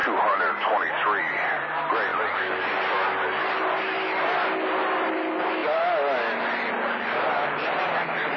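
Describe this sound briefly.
CB radio receiving long-distance skip on channel 28: unintelligible voices under a constant hiss of static.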